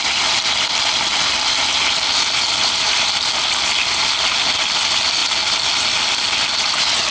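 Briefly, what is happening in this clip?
Thin slices of meat sizzling steadily in hot oily broth in an aluminium camping pot.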